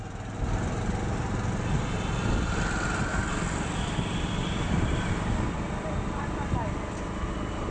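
Steady low wind rumble on the microphone together with street traffic noise from a moving ride, with indistinct voices mixed in.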